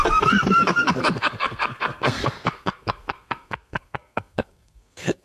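Laughter: a run of short, even laugh pulses that slows down and dies away about four and a half seconds in, followed by a brief chuckle near the end.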